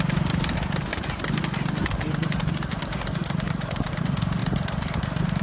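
A small vehicle's engine running steadily, swelling and easing every second or two, with the quick clip-clop of a pair of trotting bulls' hooves on asphalt.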